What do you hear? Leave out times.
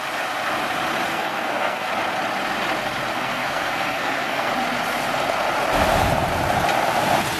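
Water hissing from the spray heads of a 2000 International 4900 water truck onto gravel.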